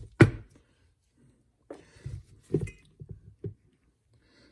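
A metal fuel-injection rail assembly knocking on a workbench as it is handled: two sharp knocks at the start, then a few softer bumps and clatters about two to four seconds in.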